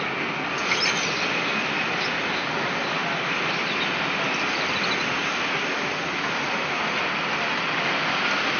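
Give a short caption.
Railway passenger coaches rolling slowly past: a steady rumble of steel wheels on rail with a few faint, brief high-pitched wheel squeals.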